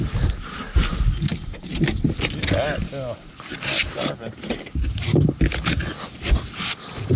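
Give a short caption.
Scattered knocks, clicks and rustles of a fish and tackle being handled on a bass boat's deck.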